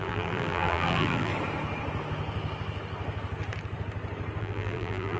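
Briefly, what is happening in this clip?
Steady low motor engine running.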